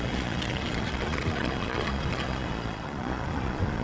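A few light crinkles and clicks from handling a small plastic bag and an LED bulb being fitted into a tail-light socket, over a steady low rumble.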